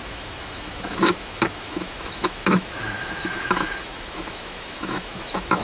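Handling noise: irregular light clicks and knocks of a plastic cup and hands shifting against a fiberglass boat hull, the sharpest knock near the end. A brief faint high tone sounds about three seconds in.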